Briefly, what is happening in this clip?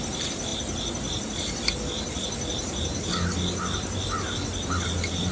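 Outdoor insect chirping.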